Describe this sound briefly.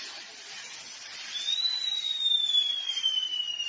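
A fireworks castle burning: a steady hiss from its spinning pinwheels spraying sparks.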